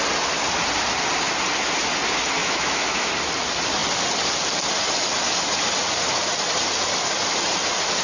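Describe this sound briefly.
Heavy rain pouring down onto a paved street and pavement, a dense, steady hiss.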